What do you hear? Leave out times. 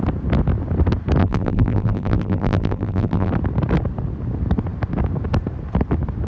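Wind buffeting the microphone of a phone filming from a moving car, over a steady low rumble of road noise.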